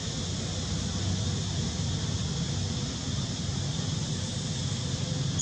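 Steady outdoor background rumble with a constant high hiss. Near the end comes a brief high squeal that falls steeply in pitch.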